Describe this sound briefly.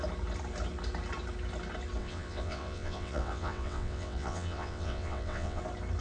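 Room tone: a steady low rumble with a faint steady hum and scattered faint ticks.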